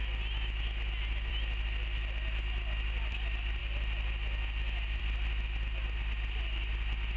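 A fire engine's diesel engine running steadily at idle: a constant low rumble with an even hiss above it.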